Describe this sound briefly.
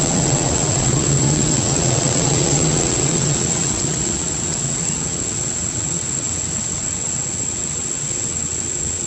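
Outdoor ambience.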